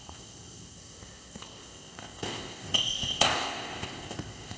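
Badminton racket strikes on a shuttlecock: after a quiet start, two sharp hits about three seconds in, a serve and its return, followed by a few lighter knocks.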